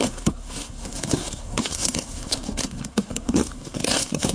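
Water-drenched pistols being set down into dry ice in a cooler: an irregular run of clicks, knocks and crunching from the metal and the dry ice, with a few brief squeaks.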